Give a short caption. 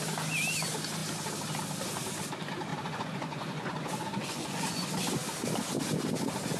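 Miniature steam locomotive letting off steam in a continuous hiss that rises and falls.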